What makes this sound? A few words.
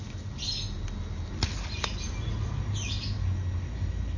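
bird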